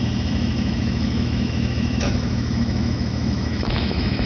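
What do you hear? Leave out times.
Hakone Tozan Railway electric train standing at the platform with its equipment running: a steady low hum with several thin electrical whines over it.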